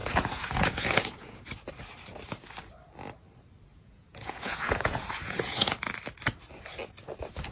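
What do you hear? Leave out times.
Glossy pages of a large printed catalog being turned and smoothed by hand: faint paper rustling in a few spells.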